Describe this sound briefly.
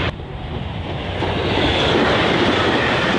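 Intermodal freight train passing: the diesel locomotives' engines hum steadily.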